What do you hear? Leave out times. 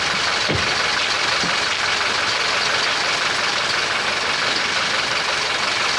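Mercedes saloon's car doors being shut: several thumps.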